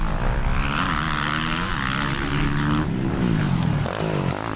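Motocross bike engines revving on a dirt track, the pitch falling and rising again and again as the riders shut off and open the throttle, with the sharpest swoops near the end.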